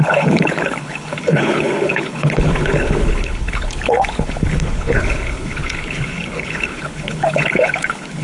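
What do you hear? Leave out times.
Water sloshing and gurgling around a GoPro camera as a swimmer snorkels, with many scattered sharp clicks and three spells of low rumbling.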